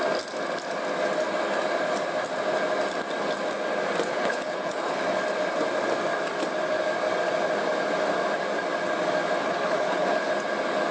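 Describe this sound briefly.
Twin-shaft shredder running empty, its motor and gearbox giving a steady whine as the cutter discs turn.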